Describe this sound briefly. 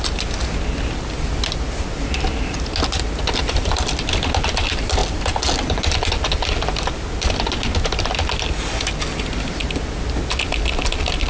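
Typing on a computer keyboard.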